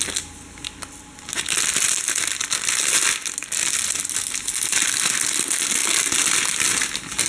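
Clear plastic bag crinkling and rustling as skeins of embroidery floss are pulled out of it, starting about one and a half seconds in.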